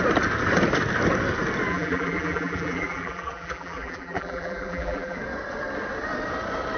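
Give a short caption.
Traxxas TRX4 RC crawler's Holmes Hobbies 550 21T brushed electric motor and geared drivetrain whining as it drives, the pitch wandering up and down with the throttle.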